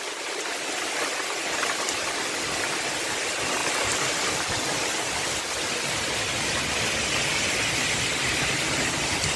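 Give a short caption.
Heavy rain pouring down in a dense, steady hiss.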